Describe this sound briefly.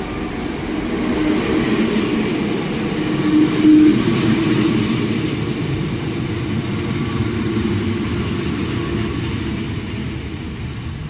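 Renfe UT 450 double-deck electric multiple unit pulling into a station platform and slowing.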